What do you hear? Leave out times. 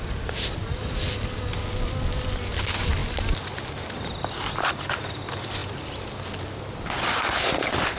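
Close handling of a knife, its leather belt sheath and a cloth pouch: a few sharp clicks and rustles.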